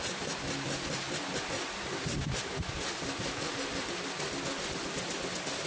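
Light, regular clicking, about four clicks a second, with a louder knock about halfway through, over a faint steady hiss and hum, as a tool is handled over a circuit board.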